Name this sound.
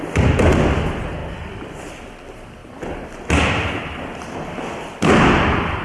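body fall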